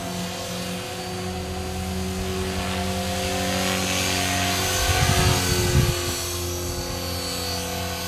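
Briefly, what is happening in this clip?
Align T-Rex 500 DFC electric RC helicopter in flight.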